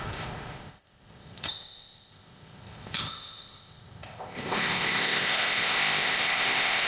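Two sharp clicks about a second and a half apart as the suction-cup stand of a tile core drill is clamped down, then the electric core drill motor runs steadily for about three seconds and stops shortly before the end.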